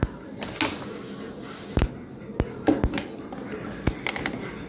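Handling noise: a few irregular sharp clicks and light knocks, the loudest about two and three seconds in, as a brass clock movement and the camera are moved about on a table.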